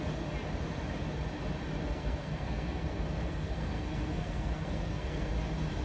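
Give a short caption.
BNSF open-top hopper cars of a freight train rolling past, with a steady rumble of wheels on the rails.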